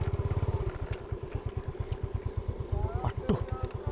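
Yamaha underbone motorcycle engine running at low speed, a steady train of low pulses that is heavier at first and then evens out.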